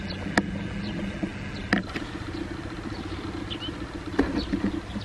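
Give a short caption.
A steady low engine hum, like a motor idling, with several sharp clicks scattered through it.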